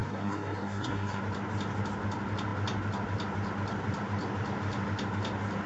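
Graphite pencil sketching on paper: short, quick strokes heard as light, irregular ticks, a few a second.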